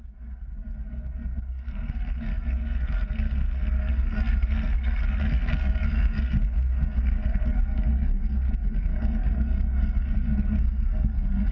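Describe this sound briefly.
Wind rushing and buffeting over a bike-mounted GoPro Hero3's microphone as a track bike rolls around a concrete velodrome, with tyre noise from the concrete under the rumble.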